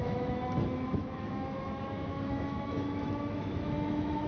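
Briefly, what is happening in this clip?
Suburban electric multiple unit local train accelerating, heard from on board.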